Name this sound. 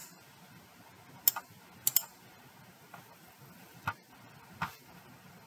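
computer mouse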